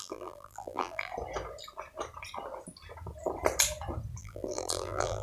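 Wet, squishy sounds of eating saucy fried rice and chilli paneer by hand, close up: sticky rice squelching and clicking under the fingers in quick, irregular clicks.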